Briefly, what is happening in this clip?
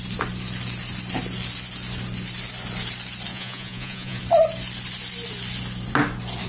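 Baby's bead rattle being shaken continuously.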